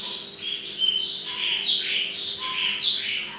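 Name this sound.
bird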